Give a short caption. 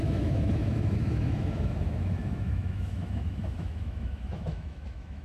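DART electric multiple unit pulling away, its traction motors whining in a rising pitch as it accelerates, over the rumble of wheels on rail. The sound fades steadily as the train draws off.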